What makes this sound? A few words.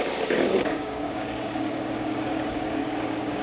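hand mixer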